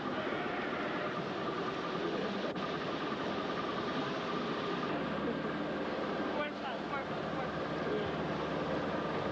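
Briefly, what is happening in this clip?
A small boat's motor running steadily under a constant rushing noise.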